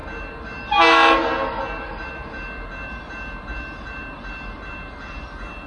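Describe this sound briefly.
New York & Atlantic Railway GP38-2 locomotive air horn sounding a multi-note chord: the tail of one blast.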